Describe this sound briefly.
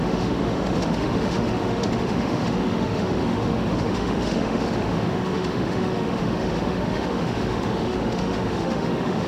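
Steady road noise inside a moving van's cabin: engine and tyres at cruising speed.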